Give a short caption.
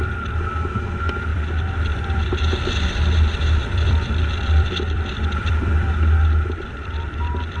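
Wind rushing over the camera microphone of a hang glider in flight: a heavy low rumble that surges and eases.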